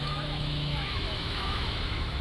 Ln., Yumin St., North Dist., Tainan City - Outdoor market
Outdoor market, Traffic sound, Sellers selling sound
North District, Tainan City, Taiwan, 18 February 2017